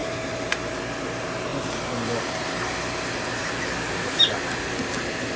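Hand-held hair dryer blowing steadily with a thin motor whine, drying a prairie dog's fur. A short high squeak sounds about four seconds in.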